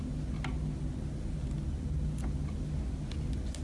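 Steady low hum of room tone with a few faint clicks from stiff tarot cards being handled, the sharpest click near the end.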